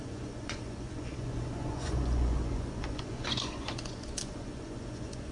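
A few faint, sharp clicks from a smartphone's small parts being handled and pressed together, with a soft low bump about halfway, over near silence.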